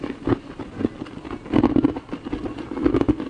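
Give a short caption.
Hard, clear ice cubes being bitten and chewed, close-miked.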